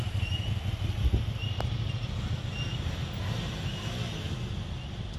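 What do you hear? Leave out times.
Cruiser motorcycle engine running as the rider pulls away and rides off across the test course, growing fainter with distance, with wind noise on the microphone.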